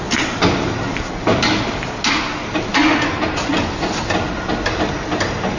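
Footsteps on a bare concrete slab floor: separate hard steps at a walking pace.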